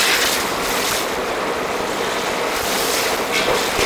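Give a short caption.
Steady rushing noise of commercial bakery oven and ventilation fans, with a few brief metallic clatters as a baking tray of egg tarts is turned and slid back into the deck oven.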